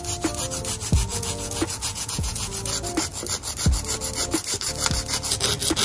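Emery-board nail file rubbing quickly back and forth across the edge of a plastic false nail tip, shaping it down, in a fast even run of scratchy strokes, several a second.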